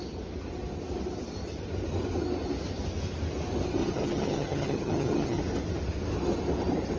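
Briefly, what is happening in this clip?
Norfolk Southern train 126 approaching and passing.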